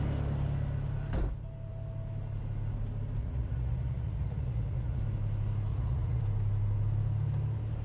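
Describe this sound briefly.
Semi truck's diesel engine running steadily at low speed, a constant low drone.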